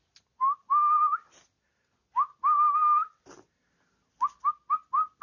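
A person whistling to call puppies to follow: two held notes, then a quick run of five short notes and a long held note at the end.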